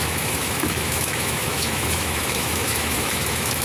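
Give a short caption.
Steady rain falling, an even hiss.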